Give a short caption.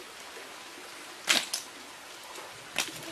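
A bird cooing: a few short, low calls that rise and fall in pitch.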